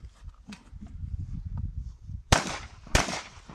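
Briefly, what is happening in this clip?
Pistol shots fired in a practical shooting course of fire, mostly as quick pairs of sharp cracks.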